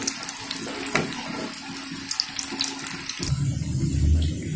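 Breaded potato cutlets shallow-frying in hot oil in a pan: a steady sizzle with scattered crackles and pops. A low hum joins in about three and a half seconds in.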